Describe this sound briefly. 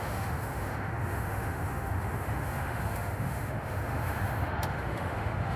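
Steady low rumble and hiss of open-air background noise, with no distinct events.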